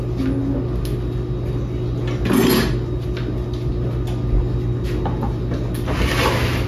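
Kitchen handling noises: a sharp knock or clatter about two and a half seconds in, then a longer, softer scraping or rustling sound near the end, with a few light clicks. A steady low appliance hum runs underneath.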